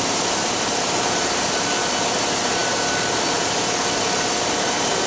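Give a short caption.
Paint spray gun fed by a compressed-air hose, hissing steadily as it sprays paint.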